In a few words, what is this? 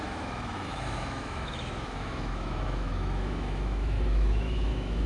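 traffic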